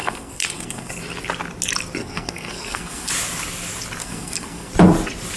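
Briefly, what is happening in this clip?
Close-miked mouth sounds of someone eating pasta alfredo: wet smacking and chewing clicks throughout.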